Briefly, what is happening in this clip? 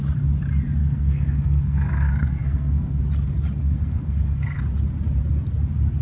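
A steady low rumble with small birds chirping faintly now and then.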